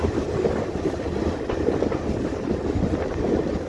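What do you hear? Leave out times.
Steam-hauled passenger train heard from an open carriage window while running: a steady rush of wind and running gear, with the wheels clicking over rail joints.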